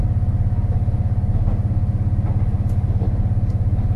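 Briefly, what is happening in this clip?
JR KiHa 48 500-series diesel railcar running, heard from inside the car: a steady diesel engine drone over running noise.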